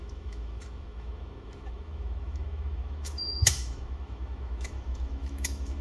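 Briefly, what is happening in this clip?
Small hard clicks and taps of tools and parts being handled during smartphone disassembly, over a steady low rumble.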